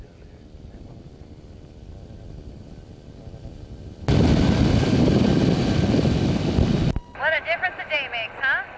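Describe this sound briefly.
Microlight trike's engine and pusher propeller running steadily in flight, with wind rush, loud in stretches that cut in and out abruptly. Quieter passages in between hold a faint wavering voice-like sound.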